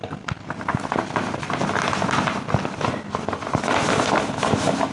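Dry gulab jamun mix powder poured out of a foil-lined packet onto a steel plate, with the packet rustling and crinkling in a run of small irregular crackles.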